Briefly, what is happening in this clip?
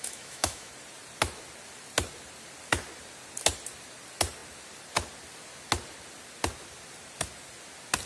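Survival axe with a 600 g carbon-steel head chopping into a dead log.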